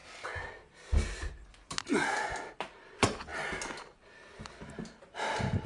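A man breathing hard in gasping, open-mouthed breaths just after a set of push-ups, a gust roughly every second. A dull thump about half a second in and a sharp knock a little past the middle, from moving about and handling the camera, are the loudest sounds.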